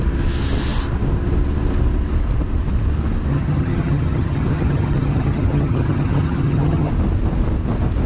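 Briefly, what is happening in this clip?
Wind buffeting the microphone while riding a motorcycle, with the engine's steady hum underneath that drifts slowly in pitch.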